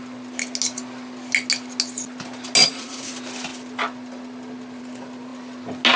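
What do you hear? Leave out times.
A spoon clinking and scraping against a jar and a stainless steel mixing bowl as sour cream is scooped into batter: a run of quick, light clicks.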